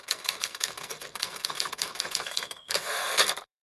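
Typewriter keys clacking in an irregular run of sharp strikes for nearly three seconds, then a brief ring and a short sliding rush that stops abruptly about half a second before the end.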